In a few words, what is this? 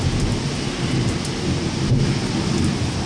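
thunder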